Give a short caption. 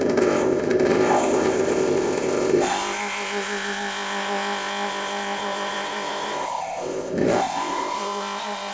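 Small two-stroke gasoline chainsaw engine idling.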